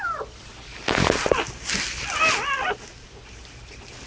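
Newborn poodle puppy crying: a short falling squeal at the start and a wavering squeal about two and a half seconds in. A cluster of sharp knocks just after a second in is the loudest sound.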